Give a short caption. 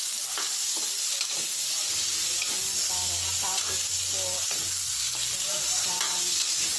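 Sliced onions sizzling in hot oil in a wok, with a metal spatula scraping and clicking against the pan as they are stirred.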